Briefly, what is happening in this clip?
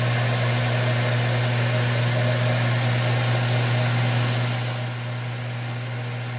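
Manual metal lathe running, its motor giving a steady hum under a broad hiss.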